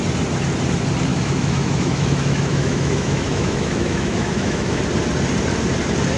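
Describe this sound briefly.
Pakistan Railways HBU-20 diesel locomotive's engine running steadily close by, a low hum under a constant rumble, as the locomotive is coupled onto passenger coaches.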